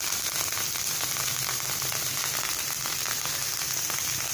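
Rava dosa frying in oil on a hot pan: a steady sizzle full of fine crackles as the batter roasts and browns.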